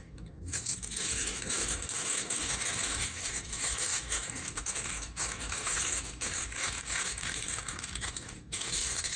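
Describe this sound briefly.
Aluminium foil crinkling and crackling as hands fold it over and press it into a tight packet.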